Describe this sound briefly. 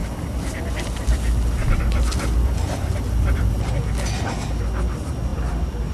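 A dog panting in quick irregular breaths while it noses a ball through the grass.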